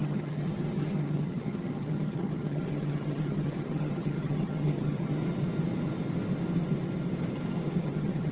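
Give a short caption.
Jet airliner's engines at takeoff power heard from inside the passenger cabin.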